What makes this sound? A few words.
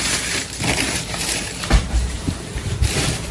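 plastic bag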